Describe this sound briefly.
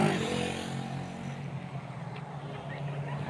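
A motor vehicle passing close by.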